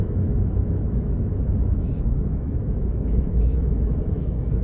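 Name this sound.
background rumble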